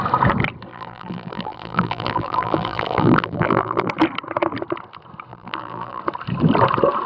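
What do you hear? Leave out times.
Water sloshing and gurgling around an action camera held underwater and at the surface while snorkeling, with scattered sharp knocks.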